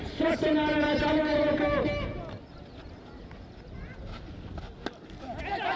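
A voice holding a long, steady-pitched call that dips at the end, about two seconds long, then quieter outdoor background with a single sharp knock about four and a half seconds in.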